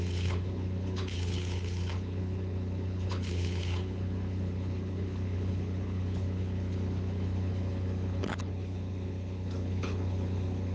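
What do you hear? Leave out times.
Lincoln 305D diesel engine-driven welder running steadily.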